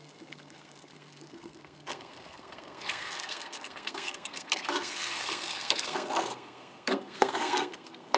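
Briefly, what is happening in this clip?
Sauce sizzling and bubbling in a cast iron skillet on a camp stove while metal tongs stir through it, with a few sharp clicks of the tongs against the pan.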